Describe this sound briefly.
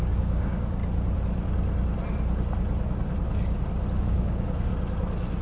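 Small sailing yacht's engine running steadily at low speed, a constant low rumble as the boat motors through the marina.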